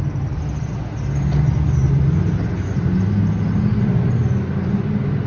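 Motor vehicle engine running with road noise, a steady low hum that grows a little louder about half a second in.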